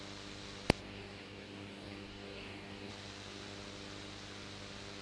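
Steady hiss with a low electrical hum, the background noise of the recording in a pause, broken by a single sharp click about half a second in.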